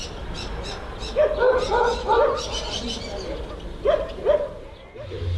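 Small birds chirping in quick series, with short, lower animal calls in two groups: four near the start and two more a little later.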